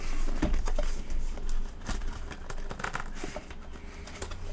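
Cardboard product box being handled and opened by hand: scattered light taps, scrapes and rustles over a steady low hum.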